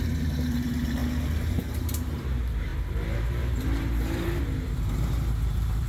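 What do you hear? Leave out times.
Lifted Ford Explorer's engine revving up and down as the truck crawls over a boulder, with a couple of sharp knocks.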